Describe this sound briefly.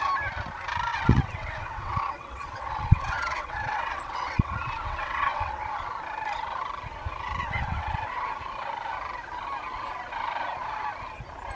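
A large flock of geese calling continuously, many honks overlapping into a dense chorus.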